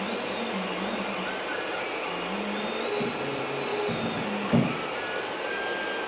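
Elegoo OrangeStorm Giga large-format 3D printer running at the start of a print: a steady fan noise, with the stepper motors whining in short tones that change pitch as the printhead moves. There is a brief knock about four and a half seconds in.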